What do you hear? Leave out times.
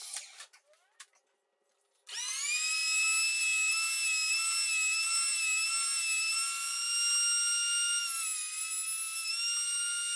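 A few handling clicks.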